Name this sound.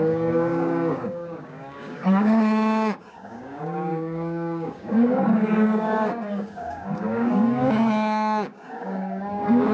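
cattle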